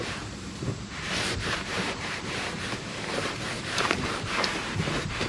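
Microfiber towel rubbing over a vehicle's painted hood in uneven back-and-forth strokes, a soft swishing wipe.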